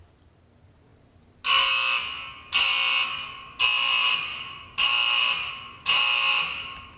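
High-voltage warning alarm sounding five times about a second apart, each blast starting sharply and fading away: the signal that the 75,000-volt rig is about to be switched on.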